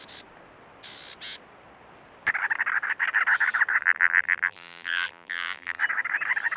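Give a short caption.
Cactus wren singing.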